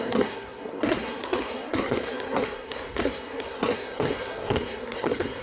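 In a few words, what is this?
fireworks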